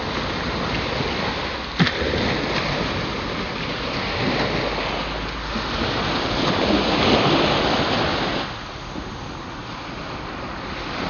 San Juan Playa, Alicante, Spain - (05) Waves at San Juan beach in Alicante
Binaural recording of waves at San Juan beach in Alicante.
recorded with Soundman OKM + Sony D100
posted by Katarzyna Trzeciak
3 November 2016, 13:29